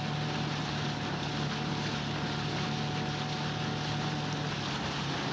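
Outboard motor of a rowing coach's launch running at a steady speed, with a rush of wind and water noise over it.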